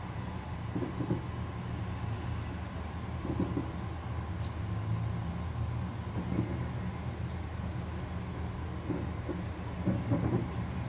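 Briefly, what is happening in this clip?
Distant fireworks: aerial shells bursting as dull, rumbling booms.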